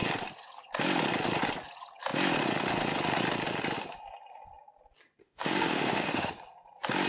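Stihl MS260 two-stroke chainsaw engine being pull-started several times on a freshly replaced cylinder and piston. The engine catches and runs for a second or two each time, then dies before the next pull: it now starts readily.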